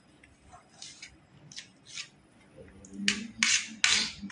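Knife chopping a red onion against a steel plate: irregular short crisp cuts, a few a second, the loudest and longest about three to four seconds in.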